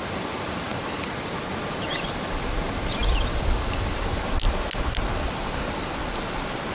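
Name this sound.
wood pieces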